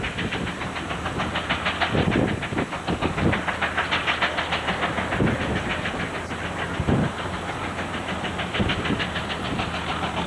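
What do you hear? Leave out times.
1914 Rumely steam tractor working hard under the load of an eight-bottom plow, its exhaust chuffing in an even rhythm.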